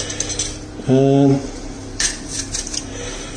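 Small kitchen knife cutting into and scraping apple skin as the apple is peeled: scattered light, crisp scrapes and clicks. A short hummed voice sound comes about half a second in and is the loudest thing in it.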